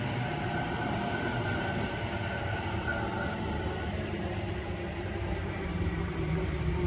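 Sydney Trains double-deck electric suburban train moving through a station: steady rumble of wheels on rail with the whine of its electric traction motors, a little louder near the end.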